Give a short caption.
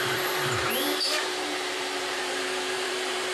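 Shapeoko CNC router spindle drilling aluminium plate with a shop vacuum running alongside.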